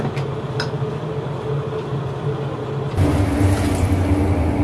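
Wooden spatula clicking against a pan while vegetables are stirred. About three seconds in, this gives way to a louder steady sound of pounded shrimp-head broth being poured through a wire strainer into the pan.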